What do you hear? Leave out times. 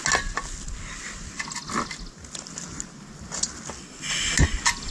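Handling noises of a camp stove and cooking pot being set up: scattered light clicks and knocks.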